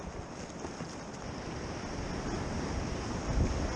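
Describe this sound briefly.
River Tees whitewater rapids rushing and splashing over the bow of a kayak, steady and loud, with a few short low thuds of water striking the boat and paddle.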